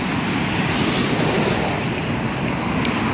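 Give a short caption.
Road traffic: cars passing one after another on a busy street, each swelling and fading.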